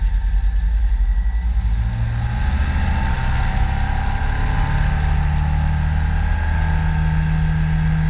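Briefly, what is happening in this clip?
Powered parachute's engine and propeller running steadily in flight.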